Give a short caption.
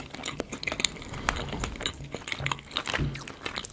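Close-miked chewing and biting of shrimp fried rice, with the clicks and scrapes of a metal fork digging into the rice in a hollowed pineapple shell.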